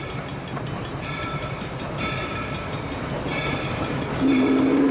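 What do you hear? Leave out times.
ALCO-built steam locomotive #97 approaching.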